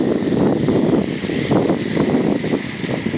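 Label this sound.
wind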